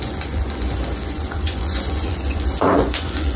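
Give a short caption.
Gözleme frying in a nonstick pan.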